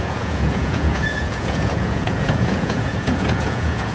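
Small open passenger cars of a steam-hauled park railway rolling along the track: a steady low rumble of steel wheels on the rails, with scattered sharp clicks over the rail joints, more of them near the end.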